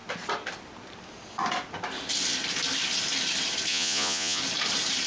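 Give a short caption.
A few sharp clicks and taps.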